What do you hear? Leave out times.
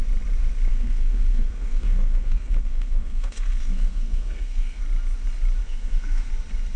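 Off-road vehicle driving along a rough dirt bush track, heard from inside the cab: a steady low rumble, with a few short knocks over bumps.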